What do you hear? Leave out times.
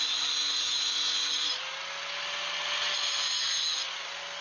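Corded angle grinder cutting through a steel seat-frame strut: a loud, steady grinding with a motor whine that sags slightly under load.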